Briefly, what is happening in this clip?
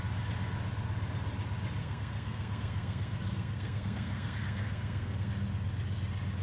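Canadian Pacific GE AC4400CW rebuilt diesel locomotives pulling away under power, their 16-cylinder engines running with a loud, deep, steady drone over the rumble of tank-car wheels on the rail.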